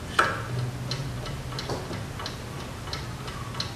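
1960s Hermle mantel clock movement ticking steadily while its minute hand is turned by hand, with one louder click about half a second in.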